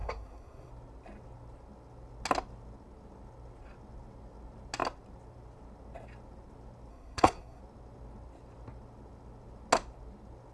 Sound effects > Objects / House appliances
OBJFash-Blue Snowball Microphone, MCU Sunglasses, Pick Up, Set Down Nicholas Judy TDC
Sunglasses being picked up and set down.